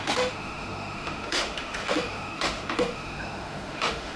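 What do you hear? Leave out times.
Philips masticating juicer running with a steady motor hum while apple is fed down the chute, with irregular sharp cracks and knocks as the pieces are pressed in and crushed by the screw.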